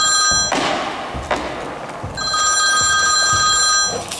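Mobile phone ringing with a classic telephone-style ringtone. One ring stops with a click less than a second in, and a second ring of about two seconds follows.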